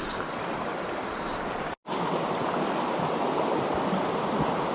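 Shallow rocky mountain stream running over stones, a steady rush of water. It cuts out for a split second about two seconds in and comes back slightly louder.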